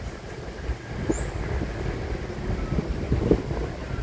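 Low, steady outdoor background rumble, with a few faint soft ticks and a brief high chirp just over a second in.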